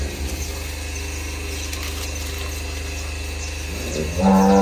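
A cow moos once near the end, a short, loud, steady call, over a steady low hum.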